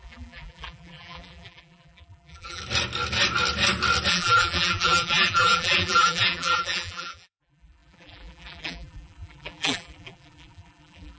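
Hacksaw cutting through a metal ROTO NT window-fitting rail clamped in a bench vise, in rapid, even strokes with a metallic ring; the sawing starts about two and a half seconds in and stops abruptly a few seconds later. A single sharp click comes near the end.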